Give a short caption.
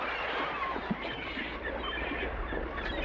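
A dense chorus of many birds calling over one another, with short whistled and chirping notes that rise and fall, over a steady low rumble.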